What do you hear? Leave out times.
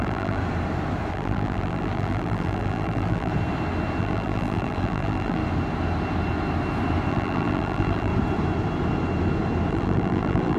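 Pacific National 81 class diesel locomotives hauling a loaded grain train past, their engines running steadily.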